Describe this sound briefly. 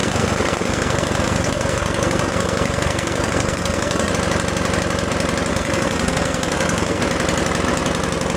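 Ariens Sno-Thro snowblower's 5-horsepower Tecumseh engine running steadily at full throttle just after a cold start.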